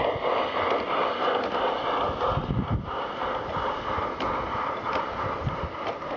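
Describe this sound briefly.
A large-scale garden model freight train rolling past: a steady running rumble of metal wheels on the track with occasional light clicks.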